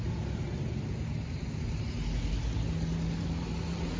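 Scania K310 coach's five-cylinder diesel engine running as the bus rolls up at low speed on a wet road, a steady low rumble, with a steady drone coming in about three seconds in.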